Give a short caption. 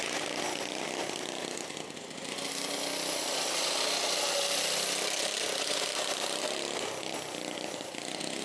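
1970 Snapper riding mower's 4 hp single-cylinder engine running continuously, rising and falling in loudness as it drives.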